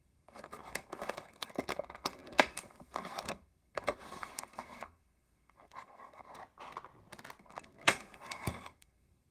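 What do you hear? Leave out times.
Clear plastic packaging crinkling and crackling as it is handled and pulled away from a vinyl figure, in irregular bursts with sharp clicks and short pauses.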